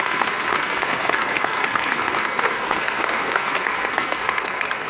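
Crowd applause, a dense patter of many hands clapping, tailing off near the end.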